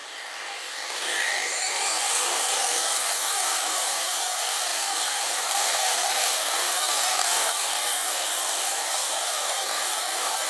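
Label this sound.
drill spindle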